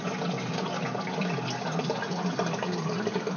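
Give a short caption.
Steady trickling and bubbling of circulating aquarium water, with many small splashy drips.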